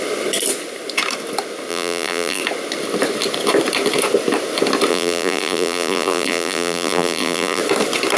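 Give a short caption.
Screwdriver working a screw out of a circuit board's mounting frame, giving a stream of small clicks and scrapes with a few sharper clicks.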